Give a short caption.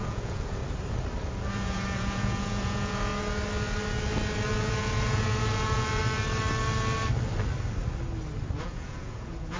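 Race-prepared Mazda Miata's four-cylinder engine heard from inside the cockpit. It runs high in the revs at full throttle.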